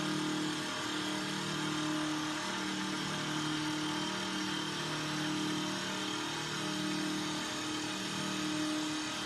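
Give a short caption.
Double-spindle CNC wood lathe running, its cutters turning two wooden balusters. Steady machine noise.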